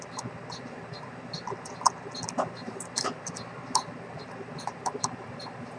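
Fine steel tweezers clicking and tapping on the small metal parts of a Rolex 6694 watch movement: light, sharp clicks at an uneven pace, a few louder than the rest.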